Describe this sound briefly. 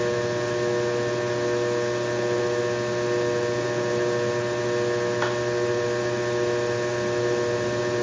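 Electric potter's wheel running at a steady speed: a constant motor hum made of several steady tones that does not change.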